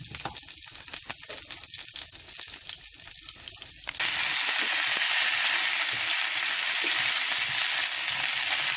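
Rosemary sprigs crackling lightly in hot olive oil in a frying pan. About three and a half seconds in, the sound jumps to a much louder, steady sizzle as halved small potatoes fry in the oil, turned with tongs.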